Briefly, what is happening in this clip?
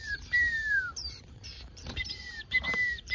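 Caged young Japanese white-eyes chirping: a steady scatter of thin, high, quickly falling chirps.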